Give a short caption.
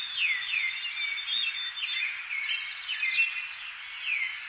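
Forest birds chirping and calling with insects, many short high calls over and over.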